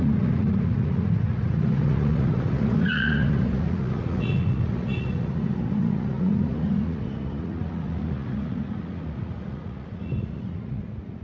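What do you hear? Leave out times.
Road traffic: a low rumble of passing vehicles that swells and fades, with a few brief high chirps scattered through it.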